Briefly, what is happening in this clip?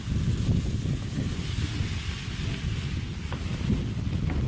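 Wind buffeting the microphone with a heavy low rumble, over the hiss of marinade sizzling as it is poured onto steaks on a hot gas grill.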